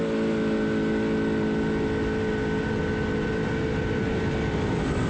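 Twin-turbo 11.7-litre big-block jet boat engine running at high revs under way, held steady after a rise in revs, with a thin high whine over it that drops slightly near the end.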